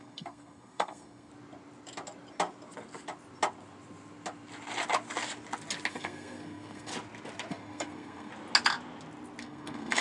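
Hand tools and metal parts clicking and clinking irregularly as work goes on inside a car's engine bay, with a faint steady hum underneath that stops near the end.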